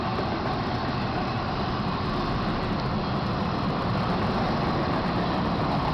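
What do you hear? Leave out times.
Florida East Coast freight train passing close by, its intermodal cars rolling past on the rails with a loud, steady noise.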